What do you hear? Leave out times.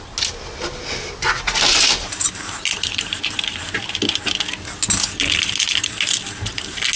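Hands working on the plastic parts of a motorcycle license plate holder: irregular clicks, clinks and rustles of plastic, small metal parts and paper.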